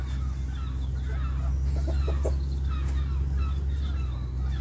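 Chickens clucking intermittently in the background over a steady low hum, with two soft knocks a little after two seconds in.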